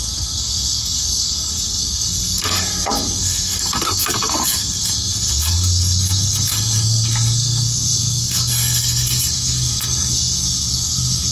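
Metal oil dipstick being fed back into its tube on the engine, with a few sharp clicks and taps about two and a half to four seconds in, over a steady high hiss. A low hum comes up from about five and a half seconds in.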